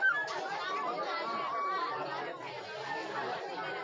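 Side-blown bamboo flute playing short held notes, heard through people chattering nearby.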